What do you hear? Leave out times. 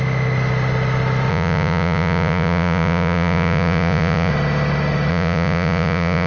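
Motorcycle engine running at a steady cruising speed.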